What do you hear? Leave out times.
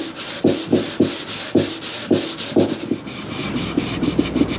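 A pad of 0000 steel wool rubbing back and forth over the oak frame of a chair, working in a beeswax and orange oil polish, in runs of quick scratchy strokes.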